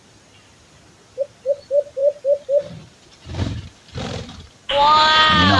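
A dove (alimokon) cooing in a quick run of about seven short low notes. Near the end comes a louder drawn-out animal call that falls in pitch.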